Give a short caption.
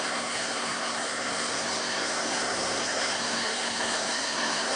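Saber 70 CHP plasma cutter's arc cutting through 10 mm carbon steel plate.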